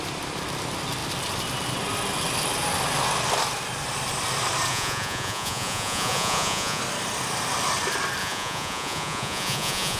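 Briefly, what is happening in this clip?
Steady road traffic passing close by.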